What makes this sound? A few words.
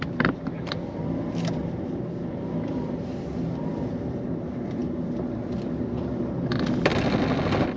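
car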